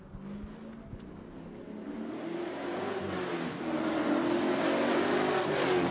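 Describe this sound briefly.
LS V8 in a swapped Nissan 240SX accelerating hard toward and past, its note climbing and growing louder.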